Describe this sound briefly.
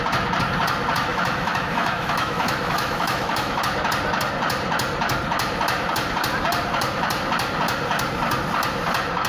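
Mechanical power hammer forging red-hot steel into cultivator shovels. A few separate blows come first.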